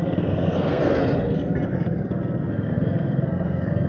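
Motorcycle engine running steadily at road speed, heard from the moving bike, with road and wind noise. An oncoming bus passes close, swelling briefly about a second in.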